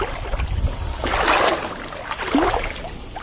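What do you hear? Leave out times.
Someone wading through a flowing river.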